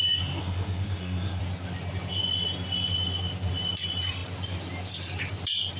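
Metal spatula scraping and tapping on a flat iron griddle as an egg paratha is folded over, with thin metallic squeals and a couple of sharp clicks in the second half. A steady low hum runs underneath.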